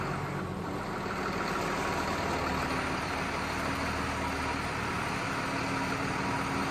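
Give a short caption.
John Deere 7710 tractor's six-cylinder diesel engine idling steadily.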